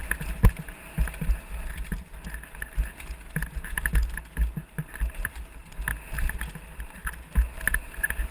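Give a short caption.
Downhill mountain bike riding fast over a rough dirt trail: a constant rumble and rattle of tyres and bike over roots and rocks, with frequent sharp knocks from the bike as it hits bumps.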